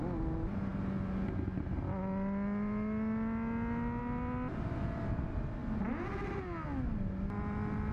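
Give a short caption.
KTM LC4 640's single-cylinder four-stroke engine pulling through the gears: its pitch climbs steadily.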